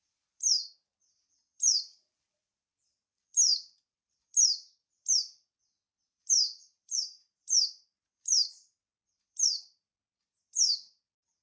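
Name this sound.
white-eye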